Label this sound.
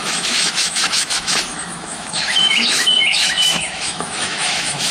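birds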